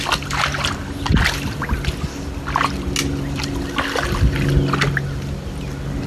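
A dog wading through shallow pond water, with irregular splashes and sloshes. A faint steady low hum runs underneath.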